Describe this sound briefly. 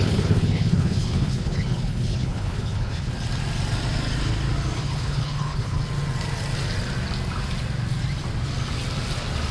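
A steady low rumble of a running engine.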